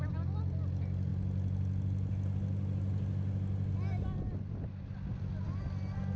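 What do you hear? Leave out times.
Small farm tractor's engine running at a steady pace as it tows a hay wagon, a constant low drone throughout.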